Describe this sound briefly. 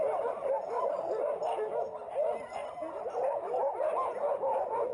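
A chorus of many sled dogs barking, yelping and yipping all at once in a dense, unbroken din, the excited clamour of a kennel while a team is hitched to a sled for a run.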